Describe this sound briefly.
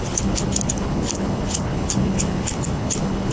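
Grooming scissors snipping through a dog's fur: faint, quick, irregular clicks of the blades closing, sometimes in short runs.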